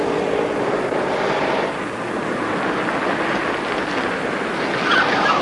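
A 1950s convertible car driving fast round a bend and passing close, its engine running under a steady rush of tyre and wind noise, loudest near the end as it goes by.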